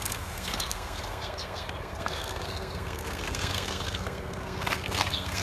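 Footsteps crunching on loose lava rock, a handful of scattered steps, over a steady low rumble.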